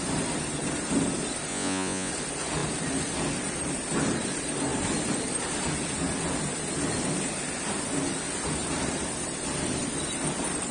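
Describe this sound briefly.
Bottling-line machinery running: slat-chain bottle conveyors and a labeling machine make a steady mechanical din with faint scattered clicks and a constant high-pitched hiss.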